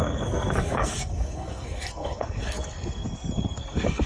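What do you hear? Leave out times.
Wind rumbling unevenly on the microphone on an open boat.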